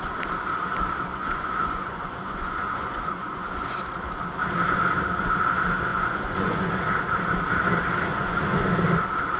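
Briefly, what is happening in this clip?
A Fanatic Ultra Cat longboard windsurfer sailing: water rushing along the board, with wind on the microphone and a steady high hum.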